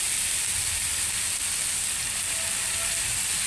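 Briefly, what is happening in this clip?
Grated carrots sizzling steadily in hot ghee in a frying pan, freshly added to the fat.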